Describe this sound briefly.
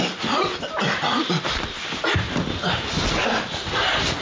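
A person's strained gasps and grunts in a struggle, in short irregular bursts, with a few scuffling knocks.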